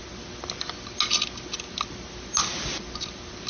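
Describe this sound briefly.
Sharp clicks from a small hinged metal pocket-watch-style case being handled.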